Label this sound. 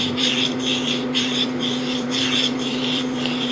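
spatula stirring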